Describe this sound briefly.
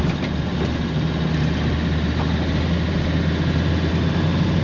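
Inside the cab of a 1999 Utilimaster Ford E350 step van while driving slowly: steady engine and road drone.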